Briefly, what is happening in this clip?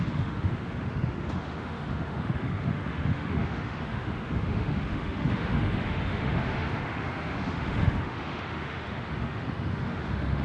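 Wind buffeting the microphone, a rough rumbling noise.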